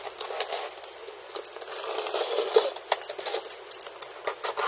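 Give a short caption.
Utility knife blade slitting packing tape on a cardboard box, in an uneven run of scrapes and clicks, with the cardboard flaps rustling and scraping as they are pulled open.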